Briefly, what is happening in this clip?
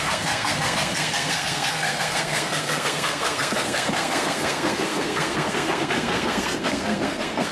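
Steam locomotive chuffing out of a tunnel.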